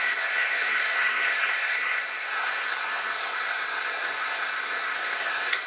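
Craft heat gun running steadily, rushing air with a faint motor whine, as it heat-sets wet rust effects paste; it is switched off just before the end.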